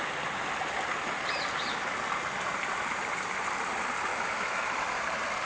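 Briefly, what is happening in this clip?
Small waterfall pouring over rocks into a pond.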